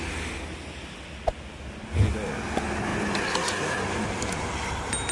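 Intercity bus driving past on a highway over steady traffic noise. Its engine and tyre noise swell suddenly about two seconds in as it comes close, with the engine's pitch falling as it passes.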